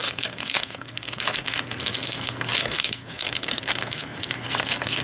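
Foil trading-card booster pack wrapper crinkling in the hands as it is opened, a dense irregular crackle.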